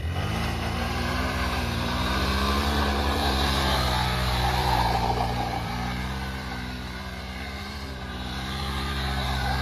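Hero Xpulse 200 4V's single-cylinder engine running at held revs, its pitch rising and easing gently every few seconds.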